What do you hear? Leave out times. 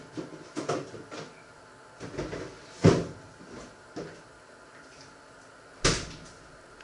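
Scattered knocks and clunks of someone handling things in a kitchen.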